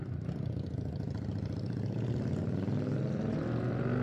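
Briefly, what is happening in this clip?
Motorcycle engine running while riding.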